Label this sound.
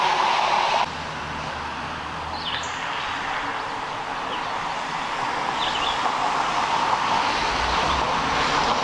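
traffic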